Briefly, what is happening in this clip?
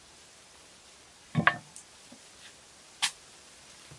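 Shovel work in dirt and stones: a handful of separate knocks and scrapes with quiet between.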